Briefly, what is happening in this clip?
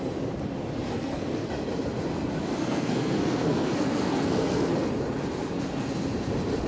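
Freight cars of a CN train passing close by at speed.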